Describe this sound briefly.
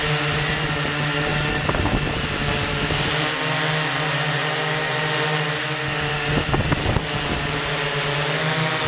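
Multirotor drone's electric motors and propellers whirring, heard from its onboard camera.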